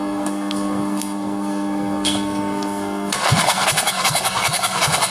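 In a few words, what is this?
diesel engine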